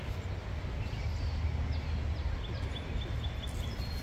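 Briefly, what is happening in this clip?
Outdoor ambience: small birds chirping and trilling in the background, many short high calls scattered throughout, over a low steady rumble.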